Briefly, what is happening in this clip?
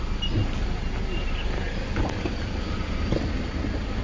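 Pickup truck engine idling steadily.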